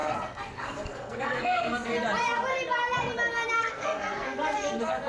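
Young voices chattering and talking over one another, with shouts here and there.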